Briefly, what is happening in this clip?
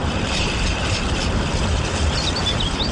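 Low, fluctuating rumble of open-air background noise.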